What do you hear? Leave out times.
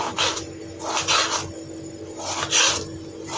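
Kitchen knife slicing through a tomato on a wooden chopping board.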